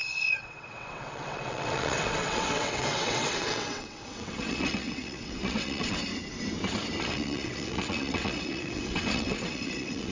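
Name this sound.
freight train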